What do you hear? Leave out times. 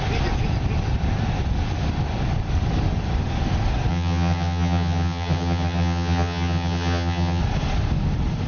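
Steady low rumble of a slowly moving vehicle, with wind noise on the microphone, unchanging throughout.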